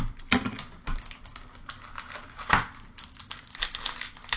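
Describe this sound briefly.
Hockey card packs and card boxes being torn open and handled: irregular tearing and crinkling of wrappers and cardboard rustles, with sharp clicks and taps scattered throughout.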